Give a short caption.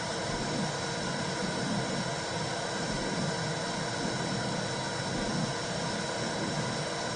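Womb sound for calming babies: a steady whooshing rumble with a slow, even pulse running through its low end, like blood flow and heartbeat heard inside the uterus.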